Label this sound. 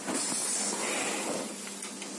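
sand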